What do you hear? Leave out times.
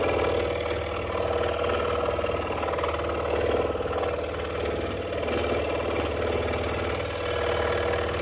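Scroll saw running, its reciprocating blade cutting out letters in quarter-inch stock; the level rises and falls as the piece is fed and turned.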